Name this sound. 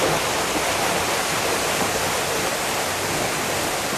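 water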